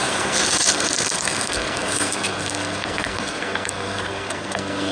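Soft rustling with scattered light clicks and crackles over a faint steady hiss, a person shifting and handling things; the loudest clicks come about a second in.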